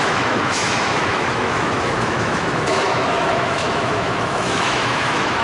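Ice hockey play heard from the stands: a steady, loud rink din with a few sharp scrapes and hits of skates and sticks on the ice.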